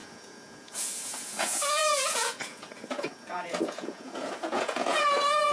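Gas hissing out of a rubber balloon, then the stretched balloon neck squealing in a high, wavering tone. It squeals twice: briefly about one and a half seconds in, and again in a longer, steadier squeal near the end.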